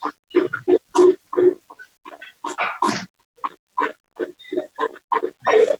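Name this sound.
whiteboard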